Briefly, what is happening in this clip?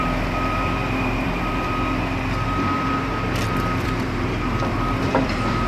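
Large marina boat-stacking forklift running with a steady engine drone, its warning beeper sounding in repeated high beeps as it handles a pontoon boat on its forks.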